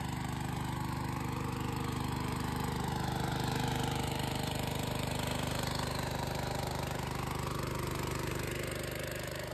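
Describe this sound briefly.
An engine running steadily at an even speed, close by.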